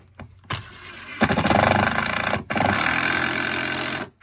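A cordless drill driving a screw through a door jamb: a short trigger pull, then two runs of over a second each with a brief break between, and a last short burst near the end.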